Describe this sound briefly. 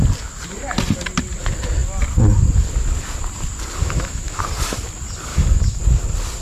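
Plantation ambience: a steady high insect drone, with irregular low thuds of footsteps moving through long grass and faint voices in the distance.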